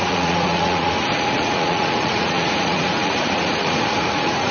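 Steady drone of running factory machinery, with a constant high hum held throughout.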